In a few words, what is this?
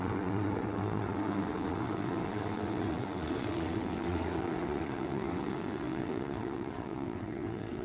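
race car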